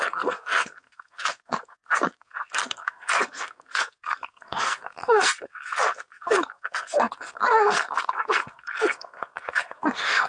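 Close-miked wet mouth sounds: licking, sucking and lip smacks in short, irregular bursts, with a few brief vocal hums mixed in.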